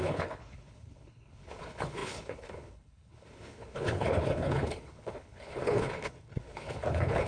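589Fab metal skid plate support bracket rattling and scraping against the ZR2's underbody in five separate bursts as it is shoved and worked by hand. The bracket is a tight press fit and will not go on without a mallet.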